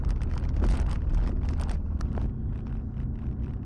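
A car's engine and road noise heard from inside the cabin while driving: a loud, steady low rumble with frequent sharp clicks and rattles over the first half, thinning out after that.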